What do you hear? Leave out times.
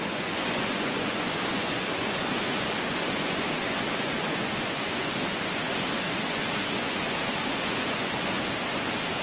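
Steady, unbroken rush of whitewater from the Niagara River rapids.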